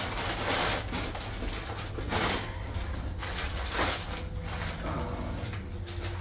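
Crumpled brown packing paper rustling and crinkling in several bursts as it is pulled out of a box and unwrapped from a pulley.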